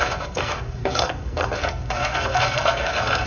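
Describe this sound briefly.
Metal spoon stirring and scraping around the bottom of a metal saucepan, mixing grass-jelly powder and sugar into a small amount of water.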